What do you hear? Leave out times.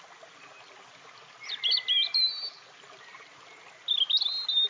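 European robin singing.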